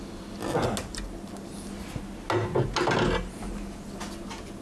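Small hand tools and a graphics-card board being handled on a workbench mat: a few separate clicks and knocks, the two loudest about half a second apart near the middle.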